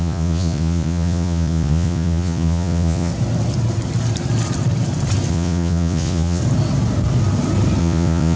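Steady low rumbling noise with no clear pitch, unchanged throughout, with a few faint high ticks about halfway through.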